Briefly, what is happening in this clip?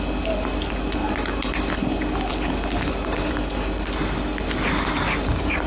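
Tabby cat eating wet chunk cat food from a plate: irregular wet chewing and smacking clicks.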